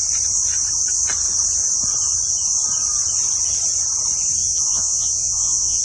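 A steady, high-pitched insect chorus buzzing without a break, with a faint low rumble beneath.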